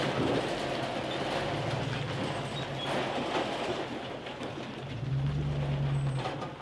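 A vehicle towing a trailer loaded with a rusted 1955 Volkswagen Beetle over a rough, rutted dirt track. Its engine runs steadily, the trailer and the old car's body rattle and clatter, and the engine note grows louder about five seconds in.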